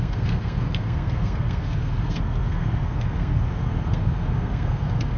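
Steady low rumble of an idling engine, with a few faint clicks scattered through it.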